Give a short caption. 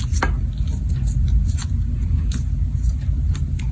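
Hands working on a sheet of paper with a squeeze bottle of glue and small paper pieces: faint scattered taps, clicks and brief paper rustles, over a low steady hum.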